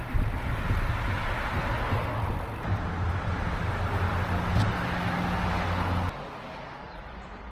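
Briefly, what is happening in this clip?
Road traffic on a city street with a steady low hum, heard while riding.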